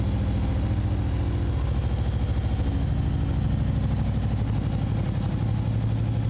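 Harley-Davidson Road Glide Custom's Twin Cam 103 V-twin idling steadily with an even pulsing beat, through aftermarket American Custom mufflers.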